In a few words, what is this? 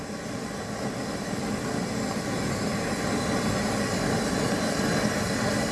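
gas flame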